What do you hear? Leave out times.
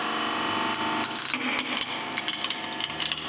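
Hydraulic press running with a steady hum as its ram crushes an AMF Powerball bowling ball.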